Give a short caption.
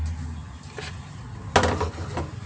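A ceramic bowl and dishes handled on a kitchen counter: a few knocks and scrapes.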